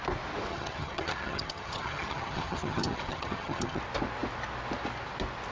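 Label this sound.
window film handling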